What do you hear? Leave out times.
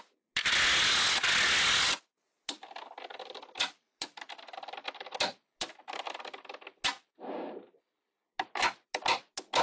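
Small magnetic balls clicking and snapping together in quick, irregular clacks as sheets of them are laid and pressed into place.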